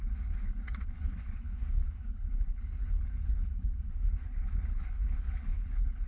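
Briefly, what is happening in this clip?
Gusty wind buffeting the microphone of a camera on a moving velomobile: a loud, constantly fluctuating low rumble, with the rolling velomobile's road noise beneath.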